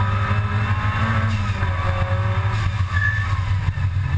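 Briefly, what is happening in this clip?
Race-prepared Mk II Golf GTI's supercharged G60 four-cylinder engine heard from inside the stripped cabin at race pace, its pitch climbing as it revs out and dropping back at each gear change or lift several times over, under a constant heavy rumble.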